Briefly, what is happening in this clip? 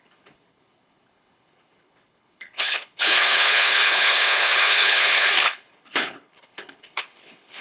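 Cordless drill with a 1/16-inch bit drilling into a shutter slat.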